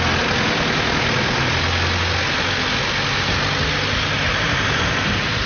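Engine running steadily with a low hum that shifts slightly in pitch a couple of times, over a steady mechanical noise.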